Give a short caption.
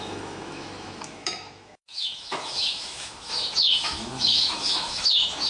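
Small birds chirping outdoors.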